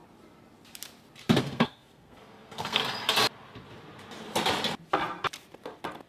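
Kitchen handling sounds: a loud double knock, short rushing noises, then a string of sharp clicks and knocks as an oven door is worked and baked puff pastry cases are set on a metal wire rack.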